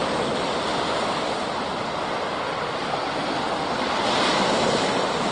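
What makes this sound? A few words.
ocean waves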